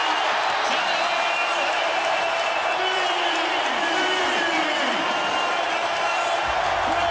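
Basketball arena crowd cheering loudly and steadily, with scattered shouts and whoops, for a made three-pointer.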